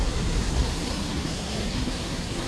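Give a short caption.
Steady rush of water pouring over a low concrete dam spillway.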